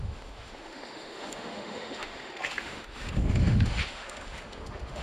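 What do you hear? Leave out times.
Small sea waves lapping and splashing around a wader in shallow water, with wind buffeting the microphone.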